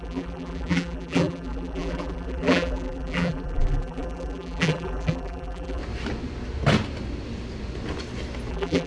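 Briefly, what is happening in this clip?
Tins and a cardboard box being moved about inside a wooden cupboard.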